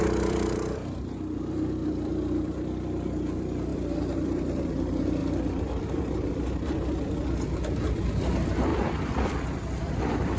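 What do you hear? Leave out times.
Go-kart engine running under throttle as the kart is driven over rough grass, the engine note rising and falling.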